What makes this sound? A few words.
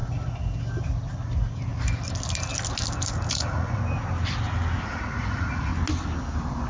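water splashing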